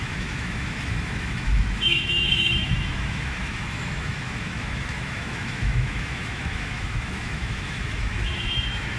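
Steady outdoor city background noise, mostly distant road traffic, with low wind rumbles on the microphone. Two brief high tones cut through, about one and a half seconds in and again near the end.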